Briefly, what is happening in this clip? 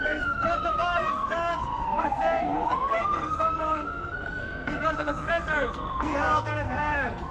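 Emergency vehicle siren wailing.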